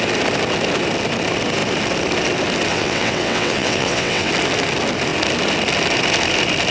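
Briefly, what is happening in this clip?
Vehicle engine running at a steady cruising speed under a constant rush of wind and road noise, without any change in pace.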